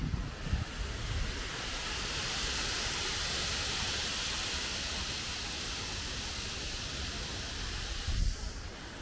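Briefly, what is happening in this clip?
Wind gusting across the microphone outdoors, in three rough, rumbling bursts over a steady background rush.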